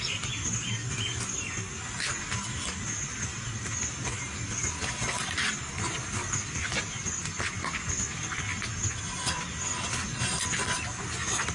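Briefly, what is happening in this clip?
Insects chirping in a steady high, pulsing trill, with a dozen or so scattered sharp clicks and ticks over it.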